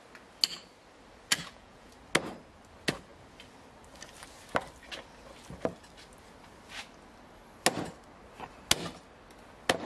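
Cleaver chopping lamb on a cutting board: about nine heavy strokes at uneven intervals.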